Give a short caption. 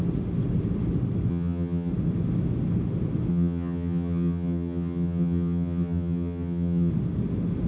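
Steady cabin noise of a Boeing 737-800 airliner on descent: its CFM56 jet engines and the airflow over the fuselage, heard inside the cabin as a constant low rush with a steady hum.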